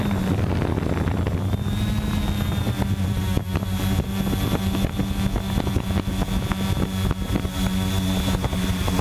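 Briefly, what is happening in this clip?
Quadcopter's electric motors and propellers running in flight, heard from the drone itself: a steady buzzing hum whose pitch wavers slightly as the autopilot adjusts the motors.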